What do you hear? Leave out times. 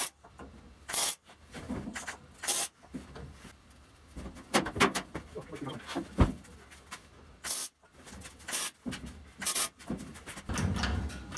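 Workshop handling noise: irregular clicks, knocks and rubbing of metal parts and tools being worked by hand.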